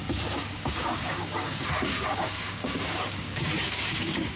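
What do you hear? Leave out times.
Numatic Henry canister vacuum cleaner running, its nozzle working over the van's carpet with scattered sharp clicks of sand and grit being sucked up the hose.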